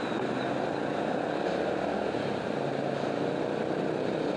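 Steady rush of river water pouring out under the lowered sluice gates of a barrage.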